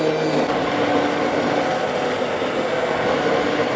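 Cordless KitchenAid hand blender running steadily as it purées chunky cauliflower and potato soup in a stainless steel pot, its motor whirring over the churn and froth of the liquid.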